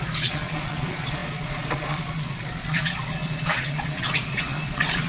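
Water lapping and splashing gently in a plastic basin as a baby monkey is washed by hand, with small scattered splashes and drips.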